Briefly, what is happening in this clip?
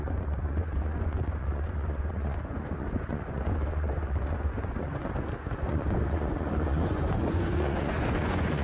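Car engine droning steadily, heard inside the cabin.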